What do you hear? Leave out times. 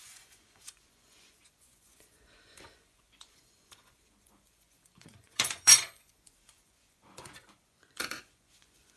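Scissors and paper being moved about on a craft table: faint paper rustles and scattered light clicks and taps.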